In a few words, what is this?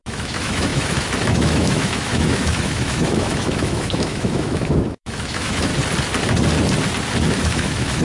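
rain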